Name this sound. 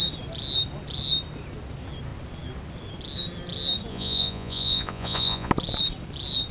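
insect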